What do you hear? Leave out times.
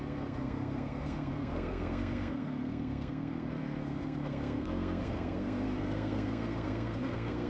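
Honda CRF450RL's 450 cc single-cylinder four-stroke engine pulling the bike over rocky single track, its pitch rising and falling with the throttle.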